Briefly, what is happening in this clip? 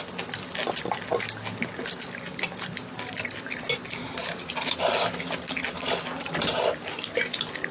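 Irregular soft clicks, taps and clinks of dishes and utensils.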